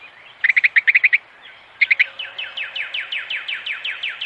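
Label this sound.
wren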